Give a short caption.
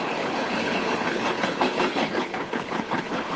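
Freight train of steel coal gondolas rolling past, wheels clacking over the rail joints with a steady rumble.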